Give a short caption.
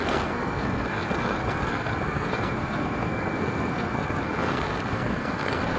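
Onboard sound of a ParkZone Radian electric RC glider. Its motor runs with a thin, steady high whine.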